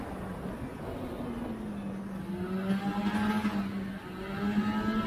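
Vintage two-stroke snowmobile engine running under way, heard from aboard the sled; its pitch eases off briefly, then climbs again with rising revs about two seconds in and once more near the end.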